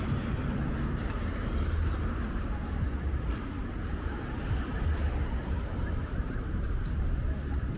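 Steady outdoor street ambience: a low rumble of road traffic and wind, with no single sound standing out.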